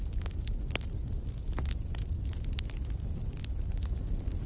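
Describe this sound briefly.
A fire crackling: irregular sharp snaps over a steady low rumble.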